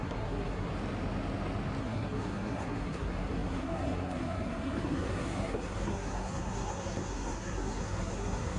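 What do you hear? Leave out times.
Diesel engine idling steadily with a low, even rumble.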